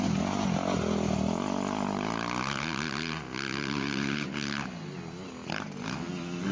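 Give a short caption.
Suzuki RM-Z four-stroke motocross bike revving hard around a dirt track, its engine pitch climbing and dropping over and over through gear changes and throttle blips.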